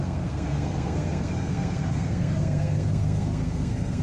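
A loud, steady low rumble that holds an even level without breaks.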